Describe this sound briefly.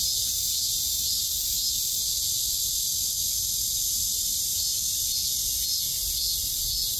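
Steady high-pitched chorus of late-summer insects, with a faint low rumble underneath.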